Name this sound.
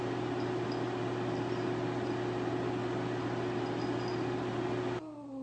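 cat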